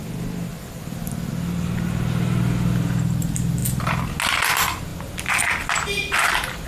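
Small metal-shanked grinding bits clicking and rattling against a clear plastic accessory case as they are picked through, in a quick cluster of clicks in the second half. A low hum runs under the first half.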